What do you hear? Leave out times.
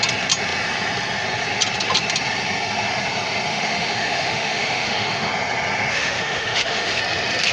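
Chicken pieces deep-frying in shallow oil on a large flat pan, a steady sizzle.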